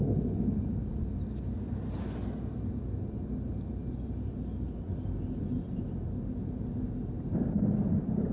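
Thunder rumbling over the steady low road noise of a car driving. A loud rumble fades over the first second and another swells up near the end; an oncoming car hisses past about two seconds in.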